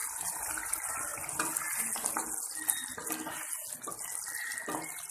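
Thick fish curry gravy bubbling faintly in a frying pan just off the heat, with small pops and a spatula moving through it.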